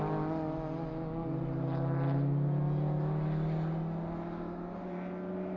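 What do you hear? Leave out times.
Racing car engines under hard acceleration as several cars corner and power out onto the straight. The pitch climbs and drops back at each gear change, several times over.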